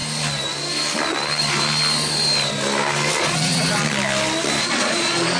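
KDS Innova 700 radio-controlled helicopter in flight: a steady high-pitched whine over a low rotor hum, the whine wavering slightly in pitch as it manoeuvres.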